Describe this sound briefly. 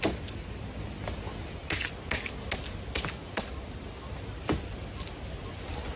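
Handfuls of wet mud slapped and pressed by hand onto a wattle frame of sticks.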